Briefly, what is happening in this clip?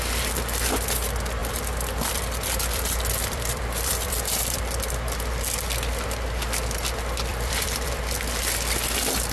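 Clear plastic sleeves and bubble-wrap packaging crinkling and rustling as magazines are handled, with a few sharper crackles, over the steady hiss of heavy rain.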